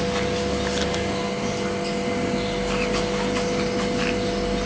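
Steady low hum of room tone with a faint hiss and a few faint ticks; no distinct sound from the flour.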